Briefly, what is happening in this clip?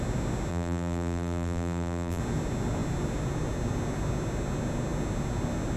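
A steady machine-like hum and hiss with no clear rhythm, a little louder than the room tone before it.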